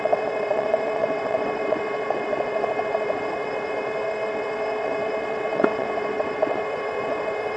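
Cockpit noise of a Vertol tandem-rotor helicopter in flight: the steady whine of its turbines and transmission, many fixed tones held over a rushing haze. A single sharp click about six seconds in.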